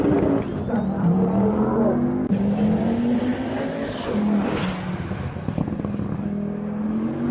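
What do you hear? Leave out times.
Race car engines accelerating hard through the gears, the pitch climbing and dropping back at each upshift, with a thin high whine rising alongside. The sound jumps abruptly a few times where separate runs are cut together.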